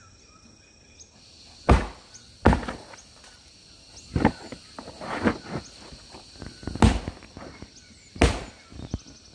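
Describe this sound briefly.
Wood being chopped and knocked: lighter knocks and scrapes first.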